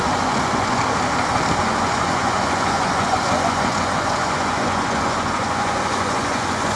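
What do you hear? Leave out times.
Motorboat engine running steadily, mixed with wind and the wash of the sea.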